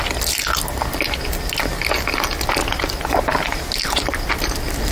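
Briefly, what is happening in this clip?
Close-miked eating of mille crepe cake.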